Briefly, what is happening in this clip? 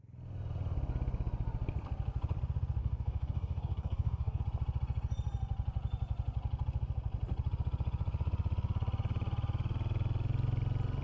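Royal Enfield Hunter 350's single-cylinder engine riding along, growing louder as it comes closer.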